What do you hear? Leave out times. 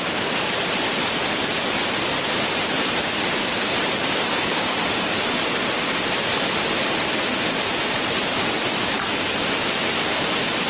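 Steady rushing of a waterfall, even and unbroken.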